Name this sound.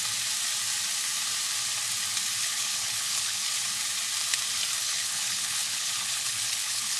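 frying pan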